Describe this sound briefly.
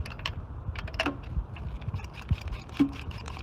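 Spark plugs being tightened into the Audi 3.0L V6's aluminium cylinder head with a socket on a long extension: many quick, irregular metallic clicks, some in short runs, over a low steady hum.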